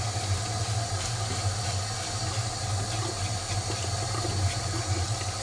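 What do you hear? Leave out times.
Bathroom sink tap running, a steady, even rush of water.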